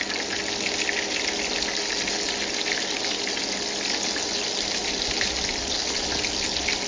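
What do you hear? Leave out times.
Battered tép rong (small shrimp) fritters deep-frying in hot oil, a steady crackling sizzle.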